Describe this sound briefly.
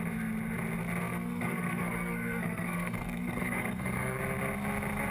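Sportbike engine at racing speed, heard from a camera mounted on the bike.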